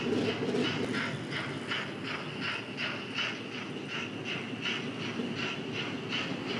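OO gauge model of an LMS Black 5 steam locomotive with a DCC sound decoder, playing steady exhaust chuffs at about three beats a second, over the rumble of the model train running on the track.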